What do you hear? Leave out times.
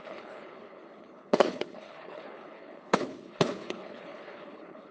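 A 100-shot, 1-inch-calibre consumer fireworks cake (Russkaya Pirotekhnika PC7510) firing shot after shot.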